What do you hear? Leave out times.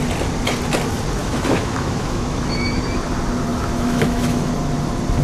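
Street traffic noise with a motor vehicle's engine running close by, a steady low hum that comes and goes, amid scattered clicks and knocks.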